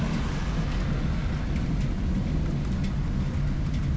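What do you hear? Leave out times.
Steady rain falling.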